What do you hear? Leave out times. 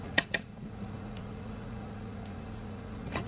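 Sharp clicks of pushbutton switches being pressed.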